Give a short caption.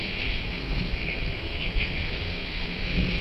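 A feeding flock of bramblings calling continuously: a dense chatter of short, overlapping high calls, over a steady low background noise.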